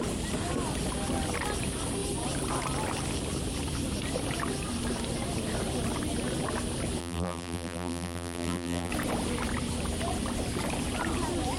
Carp Lake, Shoufeng Township - In the lake side
In the lake side, Yacht, Tourists, Hot weather
Zoom H2n MS+XY
28 August 2014, 10:39